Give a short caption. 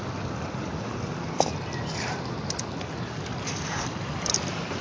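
Steady rush of a shallow stream's running water.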